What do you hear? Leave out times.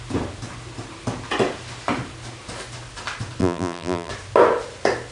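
Damp sugar candy mix being packed and pressed into a wooden hive candy board with a hand tool: irregular soft scrapes and taps.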